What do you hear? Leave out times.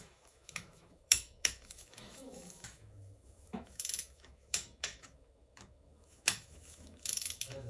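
Hand ratchet clicking in quick even runs while tightening the timing-chain guide bolts on a BMW N47 engine block, among scattered metal taps and clicks of tools and parts.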